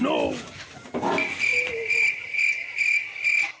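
Cricket chirping in a rapid, even pulse of high notes for about two seconds, starting just after a short spoken word and cutting off abruptly near the end.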